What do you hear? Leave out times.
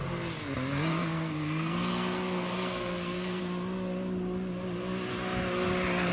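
Side-by-side UTV engine revving.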